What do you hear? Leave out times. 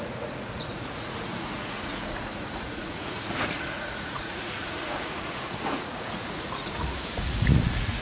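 Steady outdoor background hiss.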